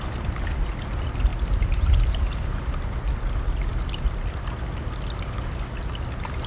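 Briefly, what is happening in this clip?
Running stream rushing steadily.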